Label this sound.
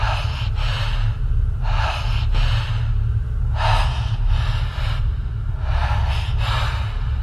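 breathing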